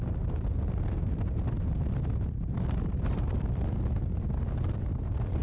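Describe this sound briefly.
Steady, loud wind buffeting on the microphone of a moving vehicle, heavy in the low rumble.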